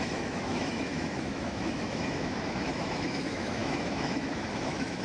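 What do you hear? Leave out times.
Diesel-hauled express passenger train running through at speed: the locomotive.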